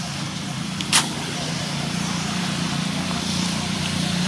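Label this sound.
engine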